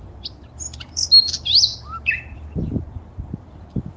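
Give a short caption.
Small birds chirping and calling.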